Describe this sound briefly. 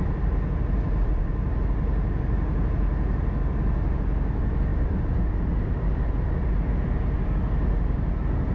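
Steady drone of a vehicle cruising at highway speed, heard from inside: a low engine hum under tyre and road noise.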